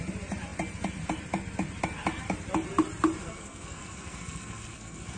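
A quick run of about a dozen sharp, slightly ringing knocks, roughly four a second, stopping a little over three seconds in, over a steady low hum.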